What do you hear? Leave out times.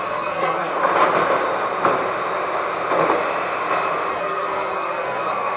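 Mercedes-chassis Dennis Eagle Olympus bin lorry running steadily with a held whine.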